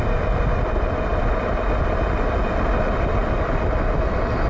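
Wind rushing over the microphone and fat tyres rolling on asphalt as a 1000 W e-bike runs at about 25 mph on throttle only, with a faint steady whine under the noise.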